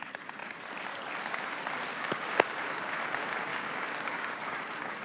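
A large audience applauding, the clapping building over the first second and then holding steady. There is one sharper clap about two and a half seconds in.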